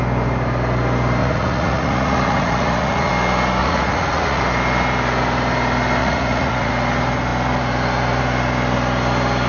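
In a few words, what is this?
diesel engine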